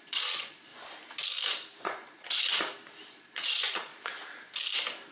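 Ratchet wrench turning a Ford Zetec engine over by hand, spark plugs out. The ratchet clicks on each return stroke, five strokes about a second apart, with quieter rubbing between them.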